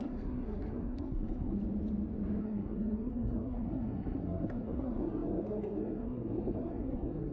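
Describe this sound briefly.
Steady rumble of traffic crossing the bridge overhead.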